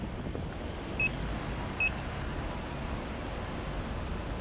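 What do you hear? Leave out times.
Wind rushing over a low-mounted action-camera microphone and tyre rumble from an electric unicycle rolling over pavement.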